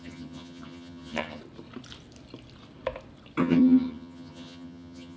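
Close-up food-handling sounds: a fork clicking and scraping against the food and board while rotisserie chicken is pulled apart by hand. There are a few sharp clicks, the loudest just past halfway.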